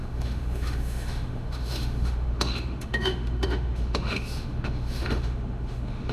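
Metal spoon and chopsticks clinking and scraping against a ceramic bowl as jajangmyeon noodles are stirred and scooped, with a cluster of sharper clinks in the middle. A steady low hum runs underneath.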